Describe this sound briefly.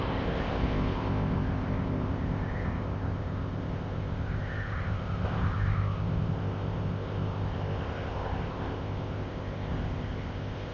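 Steady wind rumble on the microphone and road noise from riding a motorbike through town traffic, with cars moving alongside.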